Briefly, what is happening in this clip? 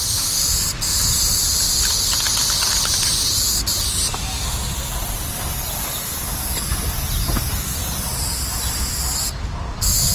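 Aerosol spray paint can hissing in long spells as lines are sprayed onto a wall, broken by several short pauses each time the nozzle is let go.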